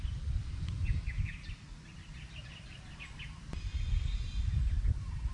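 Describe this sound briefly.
Birds chirping in short, quick runs of notes, several times, over a low uneven rumble of wind on the microphone.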